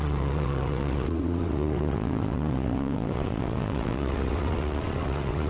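Jet boat's engine running steadily under way, with water and wind rushing past the hull. The engine note changes abruptly about one and a half seconds in.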